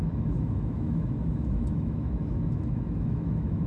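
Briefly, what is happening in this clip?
Steady airliner cabin noise: a constant low rumble of the engines and airflow, with a faint steady tone above it.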